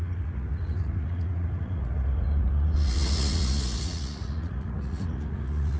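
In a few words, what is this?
traffic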